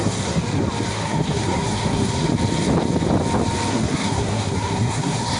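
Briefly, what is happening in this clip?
HGMU-30 diesel locomotive running under power at the head of a moving passenger train, a steady engine drone mixed with rushing wind and wheel and running noise, heard from the open doorway of the coach right behind it.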